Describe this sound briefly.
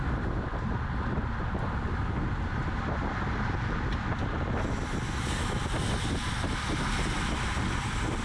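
Wind rushing over the microphone of a camera carried on a road bicycle at racing speed: a steady, loud rush with a deep rumble underneath.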